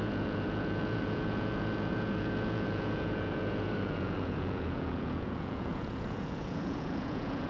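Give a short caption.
A small aircraft's engine and propeller droning steadily in flight.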